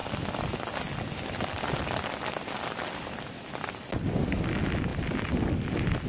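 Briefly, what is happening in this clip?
Rain falling, many small drop ticks over a steady hiss.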